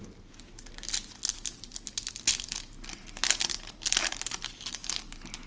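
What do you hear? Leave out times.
Foil Yu-Gi-Oh booster pack wrapper being crinkled and torn open by hand.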